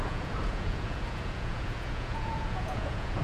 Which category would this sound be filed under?
Soundscapes > Other